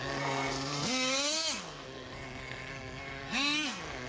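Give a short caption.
Traxxas Jato 3.3 nitro RC car's small two-stroke glow engine idling.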